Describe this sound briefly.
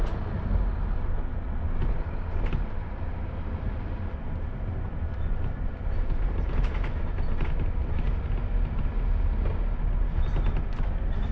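Scania OmniLink single-deck bus heard from inside the passenger cabin on the move: diesel engine and road noise with a steady low rumble, and scattered rattles and clicks from the bodywork.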